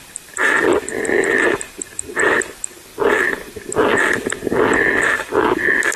Utena, Lithuania, swamp underwater
hydrophone recording of autumnal swamp